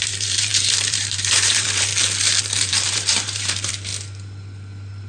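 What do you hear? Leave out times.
Thin clear plastic packaging bag crinkling as it is pulled and torn open by hand.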